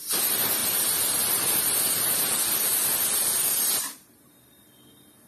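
Aluminium pressure cooker whistling. Steam rushes out loudly under the lifted weight valve for about four seconds, cuts off suddenly, and leaves a faint hiss. The weight lifts because the cooker has reached full pressure, and each such whistle counts toward the cooking time.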